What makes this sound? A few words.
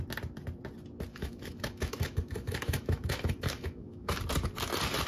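measuring cup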